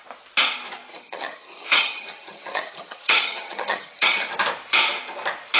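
Motorcycle lift table being pumped up by hand with its lever, clanking metal on metal with each stroke, about one sharp ringing clank a second.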